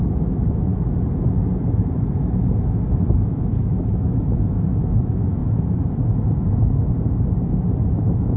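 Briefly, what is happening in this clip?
Steady low road and tyre rumble of a car cruising on a highway, heard from inside the cabin.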